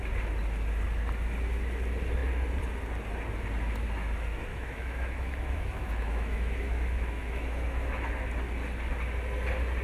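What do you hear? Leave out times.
Outdoor field recording with wind buffeting the microphone.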